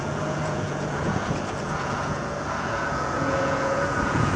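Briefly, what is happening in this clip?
Heavy diesel earthmoving machinery working: a Caterpillar 390D excavator and Caterpillar 773D dump trucks running steadily, with a held, slightly wavering engine hum and occasional clanks.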